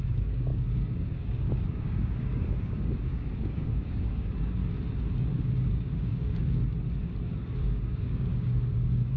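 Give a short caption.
Steady low rumble of wind and road noise while riding a bicycle, with motor traffic running alongside.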